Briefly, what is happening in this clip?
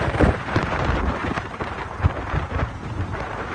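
Wind buffeting the microphone on a moving motorcycle: a loud, rough rush with a deep rumble that swells and dips in gusts.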